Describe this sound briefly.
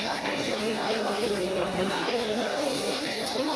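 Market crowd: many voices talking at once in a dense, continuous chatter, with the echo of a large hall.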